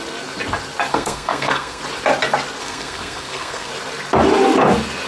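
A spatula stirring and clacking against a pot as chunks of cow leg go into a thick pepper stew, with a faint steady sizzle of frying underneath. About four and a half seconds in come two loud knocks close together.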